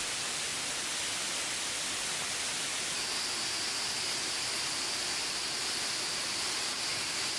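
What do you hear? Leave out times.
Steady hiss of water.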